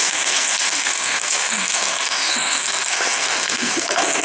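Yakitori skewers sizzling on the grill: a steady faint hiss with scattered small crackles, and one sharper click about four seconds in.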